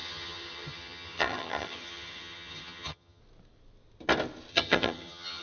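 Frozen cauliflower-breaded chicken tenders being handled into a Ninja air fryer basket: a few light knocks and rustles over a steady hiss, which cuts out for about a second midway.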